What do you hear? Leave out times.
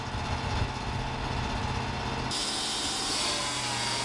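Wood-Mizer LT35 hydraulic portable sawmill running steadily with its engine at work.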